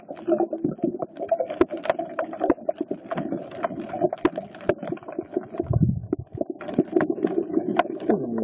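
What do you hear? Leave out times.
Underwater sound on a coral reef: a dense, continuous crackle of tiny clicks over a steady low hum.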